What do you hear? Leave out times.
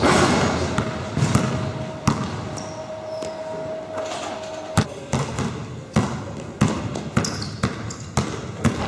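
Basketball dribbled on a wooden sports-hall court: quick, irregular bounces, each with a short echo off the hall.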